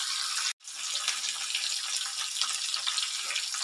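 Sliced onions and shallots sizzling in hot oil in an aluminium pot, a steady crackling hiss. The sound cuts out for a split second about half a second in.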